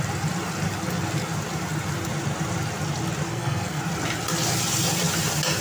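Spiced onion-tomato masala frying in oil in an aluminium kadai over a low, steady rumble, with two sharp clicks of a perforated metal spatula against the pan near the end.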